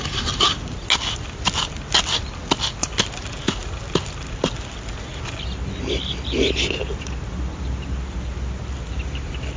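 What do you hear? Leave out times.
A round stone pestle knocking in a wooden mortar while pounding chilies into a paste.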